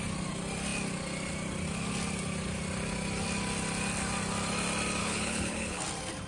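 Motorcycle engine running steadily as the bike climbs a rough, rocky hill track; the engine note drops away about five and a half seconds in.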